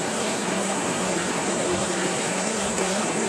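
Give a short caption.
A steady hiss with an even low hum, with no change or sudden sound in it.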